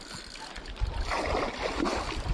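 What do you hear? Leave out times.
Irregular splashing and swirling water from a big sea trout thrashing near the surface while it is played on a spinning rod, mixed with low knocks and rustles from handling the rod and reel.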